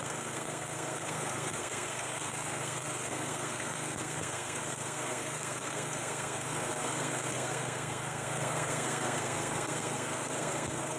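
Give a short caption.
Small 6.5 hp single-cylinder petrol engine running steadily, driving a grinding mill that turns feed into fine meal, with the mill's rushing noise over the engine.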